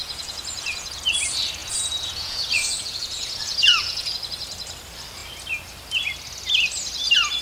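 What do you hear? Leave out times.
Several songbirds singing together: overlapping chirps, short downward-sliding whistles and a rapid high trill.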